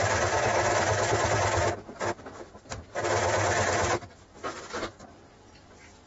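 Steel hammer head rubbed back and forth by hand on abrasive paper, a steady rasping scrape. It stops about two seconds in, starts again for about a second, then gives way to a few brief scrapes and knocks.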